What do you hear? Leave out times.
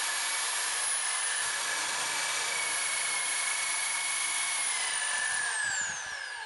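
Corded electric drill, Bosch, mounted in a homemade drill press stand, running at a steady high whine while the bit drills into plywood.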